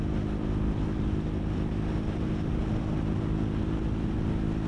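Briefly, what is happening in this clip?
BMW R nineT's boxer-twin engine running at a steady cruise under wind and road noise.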